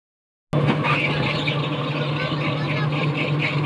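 Engine of a moving road vehicle running steadily with road noise, starting suddenly less than a second in. A light high pulsing repeats about four times a second over the hum.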